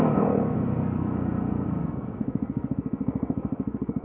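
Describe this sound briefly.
Yamaha WR250R's single-cylinder four-stroke engine running on throttle.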